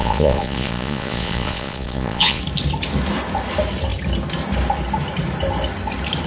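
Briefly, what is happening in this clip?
Kitchen tap running into a stainless steel sink, the stream splashing over green onions as they are rubbed clean by hand.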